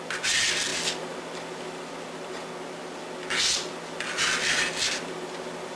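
Chopped hard-boiled egg being scraped together across a plastic cutting mat: three short rasping scrapes, the last one longer and ending in a sharp scratch.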